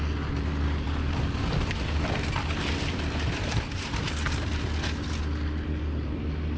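A Caterpillar excavator's diesel engine runs steadily while its hydraulic grapple claw tears into an old fiberglass boat and debris, with dense crackling and crunching of breaking hull material that is thickest in the middle of the stretch.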